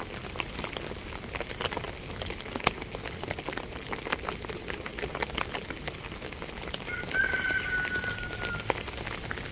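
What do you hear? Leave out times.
Rain falling, a steady patter of many separate drops.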